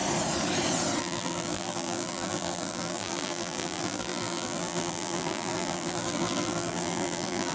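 Oxy-acetylene torch with a rosebud tip burning steadily against a cast aluminum transmission housing, slowly heating the repair area up to brazing temperature.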